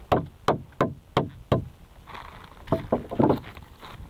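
A quick run of five sharp knocks on a small fishing boat's hull, about three a second, while a gill net is hauled aboard, then a looser cluster of knocks near the end.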